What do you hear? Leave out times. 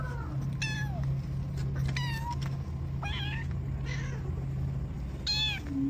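Young kitten mewing again and again, in short high-pitched cries that fall in pitch, while its eyes are being wiped with a tissue.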